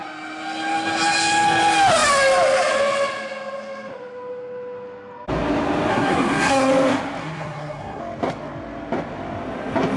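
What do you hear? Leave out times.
Racing car engines at full throttle.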